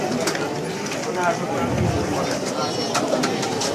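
Murmur of an outdoor crowd with faint, indistinct voices, and a few sharp clicks.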